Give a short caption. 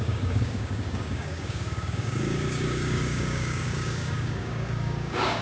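A small motorbike engine running close by.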